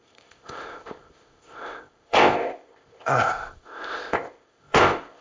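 Sharp knocks of a sanding block used as a mallet, hammering a snap-in part into the plastic shop vac canister. Two loud strikes, about two and a half seconds apart, with softer taps and scrapes between them.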